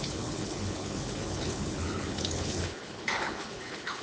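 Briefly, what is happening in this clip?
Breadcrumb-coated cheese balls deep-frying in hot oil in a steel kadai: a steady sizzle of hard-bubbling oil.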